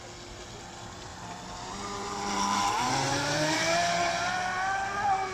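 An electric RC speedboat running flat out on 6S LiPos: its motor whine grows louder about one and a half seconds in and climbs slowly in pitch, then drops in pitch and fades just before the end as the boat passes. A hiss of spray rides over it.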